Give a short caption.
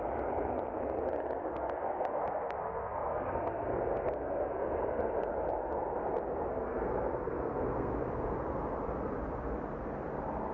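Boeing 737-200 jetliner's twin JT8D low-bypass turbofans at takeoff power: a loud, continuous jet roar as it runs down the runway and lifts off. Faint tones in the engine noise slowly fall in pitch as the aircraft moves away.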